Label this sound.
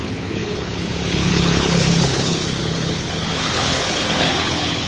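vehicle engine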